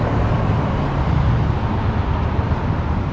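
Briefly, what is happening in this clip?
Downtown street traffic.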